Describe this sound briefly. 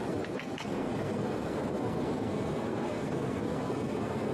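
Steady rush of a shallow, rocky river flowing over stones.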